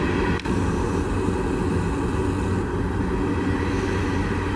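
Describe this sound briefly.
Diesel locomotives of a CSX coal train running: a steady rumble with a stack of steady engine tones.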